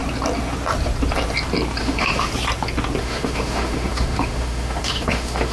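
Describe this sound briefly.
Close-miked chewing of sausage: soft wet mouth clicks and smacks at an irregular pace, with a few louder smacks now and then.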